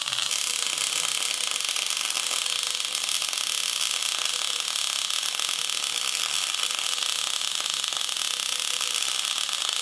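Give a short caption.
MIG welder arc crackling and sizzling steadily while a steel bracket is welded on, its tone shifting abruptly a few times.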